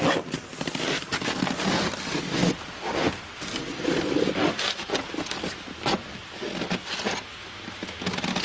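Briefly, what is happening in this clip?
Close handling noise: a winter coat rustling and many knocks and scrapes against the camera while the person moves about and throws the water.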